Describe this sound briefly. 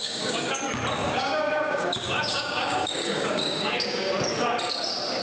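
Game sound of indoor basketball: a ball bouncing on the court floor amid indistinct, echoing players' voices in a large gym.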